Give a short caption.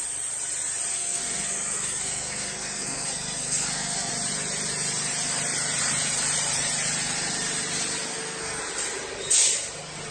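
A Richpeace L1500 high-speed multi-needle quilting machine running steadily: a continuous mechanical hum under a bright hiss.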